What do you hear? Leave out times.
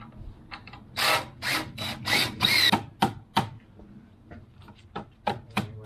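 Knocks and scrapes on a timber frame.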